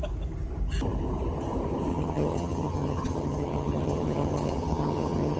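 Steady engine and road noise inside the cabin of a moving vehicle, growing a little fuller about a second in.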